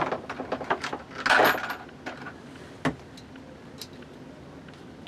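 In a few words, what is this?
metal hardware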